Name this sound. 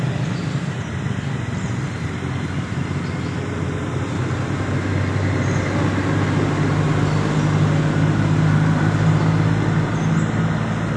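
engine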